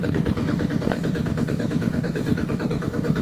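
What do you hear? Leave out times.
Two-wheel walking tractor's single-cylinder diesel engine running steadily with a fast, even thudding beat as it drags its trailer through deep paddy mud.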